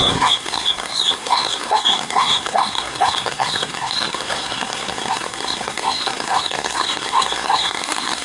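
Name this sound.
rain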